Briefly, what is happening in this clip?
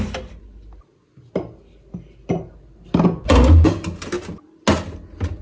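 Glass jars and glass bottles being set down on refrigerator shelves and knocking against each other.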